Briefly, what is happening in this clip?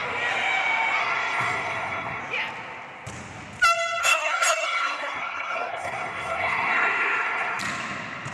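An air horn sounding in groups of short, steady, single-pitch blasts.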